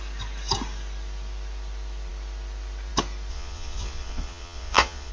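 A few light clicks and knocks from hands handling the opened plastic fan heater and its fan wheel, the loudest a sharp click near the end, over a faint steady hum.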